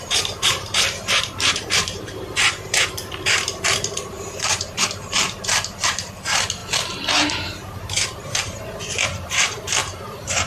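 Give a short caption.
A utility-knife blade scraping thick, dry, cracked skin off a heel in quick, repeated short strokes.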